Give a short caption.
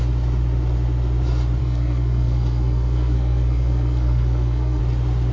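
Steady low hum throughout, with a few faint, brief smacks of chewing as spicy pig's feet are eaten.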